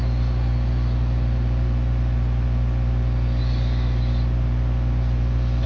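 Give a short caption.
Steady low hum filling a small room, as on a room-camera recording.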